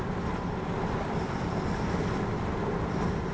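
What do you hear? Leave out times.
Steady road and engine noise of a car driving along a highway, heard from inside the cabin.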